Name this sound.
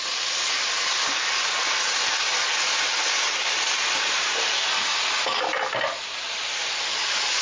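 frying food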